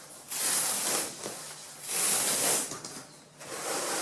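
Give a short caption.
Old foam-backed headliner fabric being peeled and torn off a squarebody Chevy Suburban's fiberboard headliner board, the dried foam crumbling away.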